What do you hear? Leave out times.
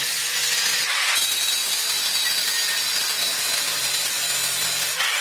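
Angle grinder with a cut-off disc cutting into a steel knife blank: a steady hiss of the disc biting the steel over the hum of the motor.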